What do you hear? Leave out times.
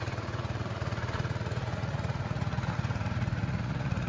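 Ruris 731K ACC power tiller engine running steadily under load while pulling a plough through soil.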